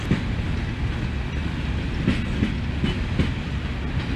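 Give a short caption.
CSX freight train's coal hopper cars rolling past at close range. A steady heavy rumble carries many sharp clicks and knocks from the wheels over the rail.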